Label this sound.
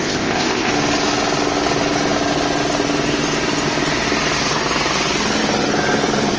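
car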